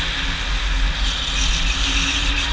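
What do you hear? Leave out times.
Onboard sound of a go-kart lapping an indoor track: a steady low rumble of the kart and wind on the microphone. The tyres squeal in short stretches several times through the corners.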